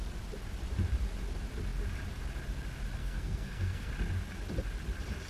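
Wind rumbling on the microphone and choppy water slapping against a fishing boat's hull, with a faint steady high tone from about two seconds in.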